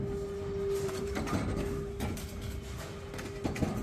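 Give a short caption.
Automatic power press with a servo strip feeder running continuously, blanking small triangular parts from metal strip. It makes a repeated rhythm of stamping knocks over a steady motor hum.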